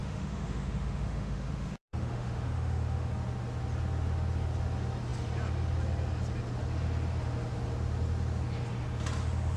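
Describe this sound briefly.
Car assembly-line ambience: a steady machinery hum with scattered clatter and indistinct voices.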